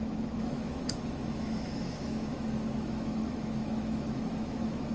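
Steady low background hum. One small click comes about a second in as the knife's handle and parts are pressed together by hand.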